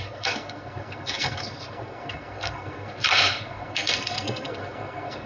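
Light clicks and scrapes of hands handling an HP ProBook 450 G1 motherboard in its plastic base, a handful of short knocks with one longer, louder scrape about three seconds in.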